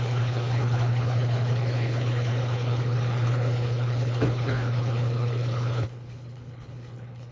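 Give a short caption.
Electric food processor motor running steadily, mixing almond and coconut flour with hot water into a dough.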